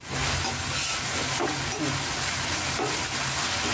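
Onion and spice masala sizzling in oil in a metal pan while a spatula stirs and scrapes through it. It is being fried down until the oil separates, ready for the fish.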